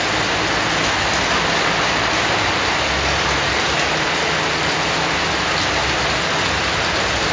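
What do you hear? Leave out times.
Steady rushing noise, even and unchanging throughout, with nothing standing out above it.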